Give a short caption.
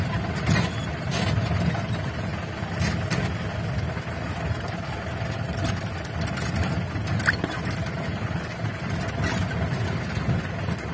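Mahindra jeep's engine running steadily as the jeep drives over a rough dirt track, heard from inside the vehicle, with a few short knocks and rattles from the bumps.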